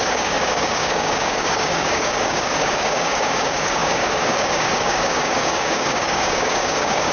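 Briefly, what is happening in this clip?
Steady rain falling on leafy trees and garden plants: an even, unbroken hiss.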